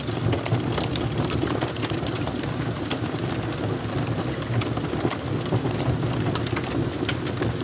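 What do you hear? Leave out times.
Fingers typing steadily on a laptop keyboard: a quick, irregular run of soft key clicks, over a steady low background hum.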